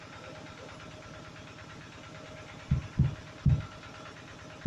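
Four single deep drum thumps over the sound system, irregularly spaced, beginning about two and a half seconds in: a hadroh frame drum being struck for a sound check. Before them only the steady hum and hiss of the PA.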